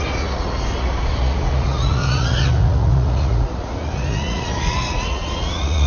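FPV quadcopter's brushless motors and propellers whining, the pitch rising and falling with the throttle. A rising sweep cuts off abruptly a little under two and a half seconds in, then the whine wavers up and down again, over a steady low rumble.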